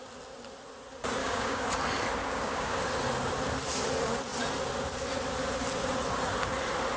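A dense mass of honeybees from a defensive ('hot') colony buzzing in a steady hum around the opened hive as frames are lifted out. The buzz jumps suddenly louder about a second in.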